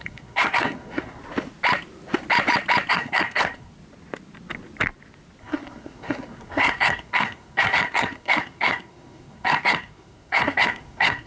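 Airsoft rifles firing single shots in quick strings of two to six, sharp cracks with short pauses between strings.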